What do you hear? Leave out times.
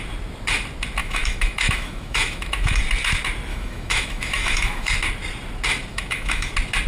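Airsoft electric rifle firing full-auto bursts.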